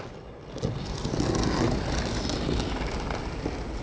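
Figure skate blades gliding and scraping on rink ice: a steady hiss that builds about a second in, with a few faint clicks.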